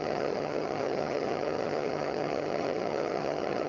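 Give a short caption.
Diesel engine of a CFR Marfa 060-DA locomotive, the 'Fluieroasa' (whistle loco) with its Sulzer engine, running steadily as it approaches.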